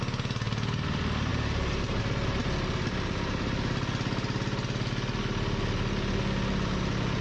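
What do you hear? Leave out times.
Yanmar NS10 single-cylinder diesel engine running steadily, with an even, rapid firing beat.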